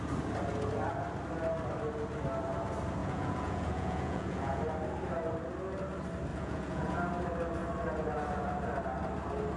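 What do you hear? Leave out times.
A diesel passenger train stands at the platform with its engines running in a steady low hum.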